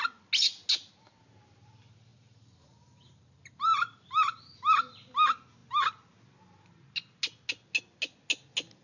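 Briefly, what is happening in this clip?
Infant monkey calling.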